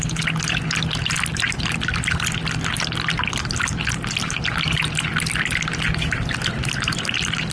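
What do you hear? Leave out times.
Small bird-bath fountain trickling steadily, water spilling over a stone basin with a constant crackly splashing.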